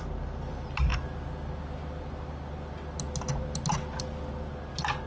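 Scattered clicks of a computer keyboard and mouse: a sharper click about a second in, a quick run of light clicks between three and four seconds, and another click near five seconds.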